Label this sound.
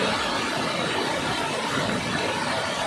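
stream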